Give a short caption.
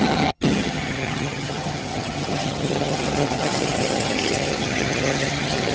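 A subway train moving through an underground station, its motors whining with shifting pitch.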